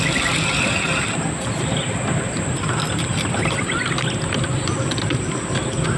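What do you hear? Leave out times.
Steady low rumble of open-air river ambience around a wooden canoe, with a few faint clicks and taps.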